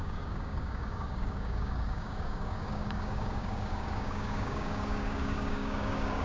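A motor vehicle's engine running nearby with a steady hum over road traffic noise.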